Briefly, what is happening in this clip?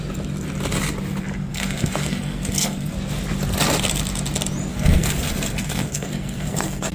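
Fabric canopy cloth rustling and flapping as it is tugged into place over a metal frame, with scattered sharp clicks and knocks at irregular moments.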